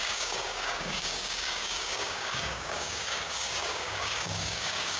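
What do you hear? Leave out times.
Steel filler spatula scraping and rubbing back and forth across a sanded oak parquet floor, spreading joint filler into the gaps between the boards. The strokes run on in long stretches, broken by three short pauses.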